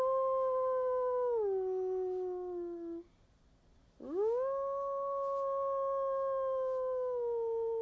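Wolf cub howling: two long, clear howls, each swooping up and then held. The first drops lower partway through and stops after about three seconds. The second starts about a second later and slides slowly downward.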